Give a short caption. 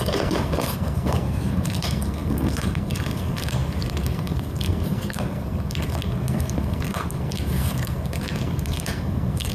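Tabby kittens licking Churu paste from a squeezed treat tube: a run of quick, wet clicks and smacks from tongues and mouths.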